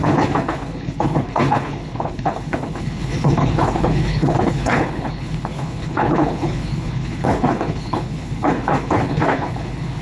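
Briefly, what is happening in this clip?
Paving stones knocking and clacking against each other at irregular intervals as they are pried loose and handled by hand, over a low steady engine hum.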